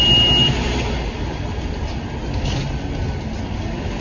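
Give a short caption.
Scania K230UB bus engine, rough-sounding, and its ZF Ecomat automatic gearbox heard from inside the saloon, with a steady low rumble.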